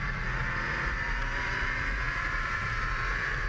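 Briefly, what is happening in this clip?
Ariel Atom engine running hard on track, heard onboard from the open cockpit over a steady low rumble.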